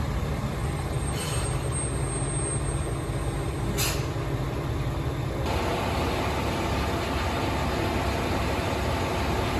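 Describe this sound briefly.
Diesel railcar idling at a station platform: a steady engine hum.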